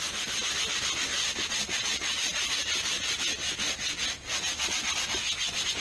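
Hard-bristle scrub brush scrubbing a wet vinyl boat seat cushion in rapid, even back-and-forth strokes, with a brief pause about four seconds in.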